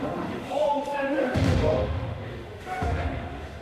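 Soccer ball being kicked and striking the walls during play in an echoing sports hall, two heavy thumps about one and a half seconds in and again about three seconds in. Players' shouts carry faintly underneath.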